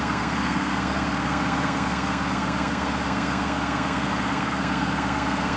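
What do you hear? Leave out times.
Hahn fire engine's engine running steadily under pump load, drafting water from a pond through its hard suction hose to supply a ground monitor's stream.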